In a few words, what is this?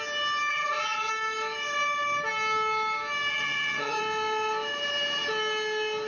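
siren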